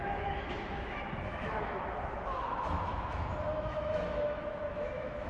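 Ice hockey play in an echoing rink: shouted calls from players or the bench, including one long drawn-out call near the end, over knocks and thuds of sticks and puck.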